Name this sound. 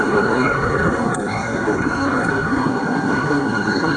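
diesel locomotive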